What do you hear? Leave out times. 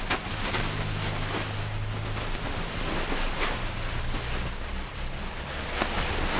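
German wirehaired pointer puppies and their mother scuffling and playing on a fabric beanbag: irregular rustling of the cover with scattered soft knocks.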